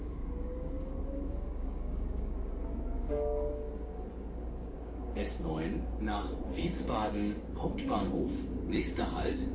S-Bahn, Am Hauptbahnhof, Frankfurt am Main, Deutschland - S-Bahn to the airport
Ride to the airport in a very empty train...
Hessen, Deutschland, 24 April 2020